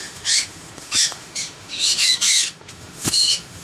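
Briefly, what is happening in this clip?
Conures (small parrots) squawking in harsh, loud calls.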